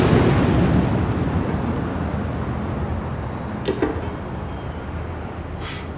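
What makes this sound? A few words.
boom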